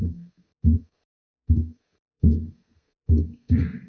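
About five short, dull, low thumps a little under a second apart: keys or a mouse button being pressed to page back through presentation slides, picked up by the computer's microphone.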